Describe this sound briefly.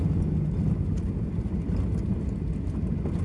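Cabin noise of a Boeing 737-800 rolling out on the runway after touchdown: a loud, steady, low rumble of tyres and the CFM56 engines as the jet slows.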